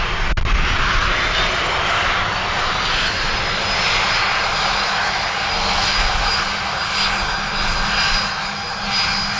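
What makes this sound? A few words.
airplane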